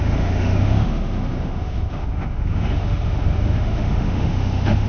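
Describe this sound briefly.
Diesel farm tractor engine running steadily as it pulls a loaded trailer along a dirt track.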